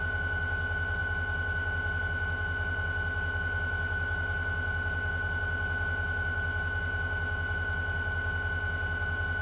Rijeka, Locomotive, waiting and noiseing
10m from 100tons locomotive
Primorsko-Goranska županija, Hrvatska